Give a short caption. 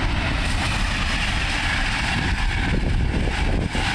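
Steady rushing noise with a fluttering low rumble: wind on the microphone.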